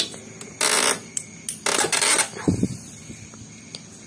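Close handling noise from hands working a removed scooter idle air control valve (IACV): two short rustling bursts, about a second in and about two seconds in, with small ticks between.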